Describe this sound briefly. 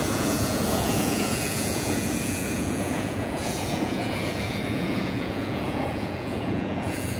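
Double-stack intermodal freight cars of a BNSF train rolling past, steel wheels running steadily over the rails.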